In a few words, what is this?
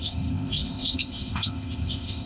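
chick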